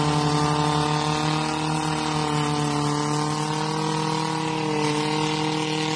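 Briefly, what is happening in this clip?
Engines held at high, steady revs while a pickup truck spins its rear tires in a smoking burnout against a John Deere diesel garden tractor in a tug-of-war.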